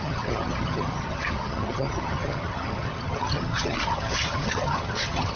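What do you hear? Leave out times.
River water running steadily.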